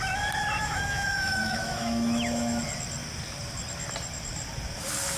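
A rooster crowing once, one long call of about two seconds starting just after the start, followed by a brief low tone.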